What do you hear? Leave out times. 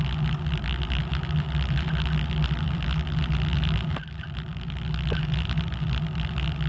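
Wind rumble and road noise on a handlebar-mounted microphone of a moving bicycle.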